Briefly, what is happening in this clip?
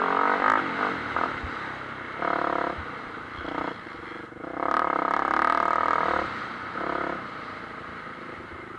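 Motocross bike engine heard from on the bike, revving up and easing off again and again as the rider races, the pitch climbing under throttle and dropping when it is shut off.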